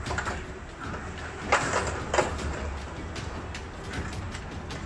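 Heavy thunderstorm rain pelting down, with a dense patter of sharp ticks on the glass and two louder knocks about two seconds in.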